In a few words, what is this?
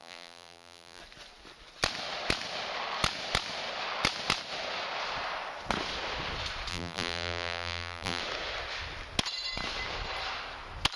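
pistol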